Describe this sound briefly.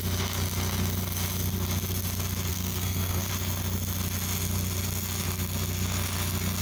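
Stick-welding arc from a 5/32 E6010 (5P) electrode running a root pass on rusty steel, burning through the rust.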